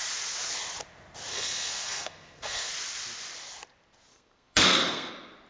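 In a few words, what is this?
paintbrush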